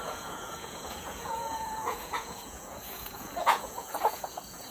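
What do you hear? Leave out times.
A large flock of brown hens clucking and calling, a steady murmur of many birds with a few louder single calls standing out.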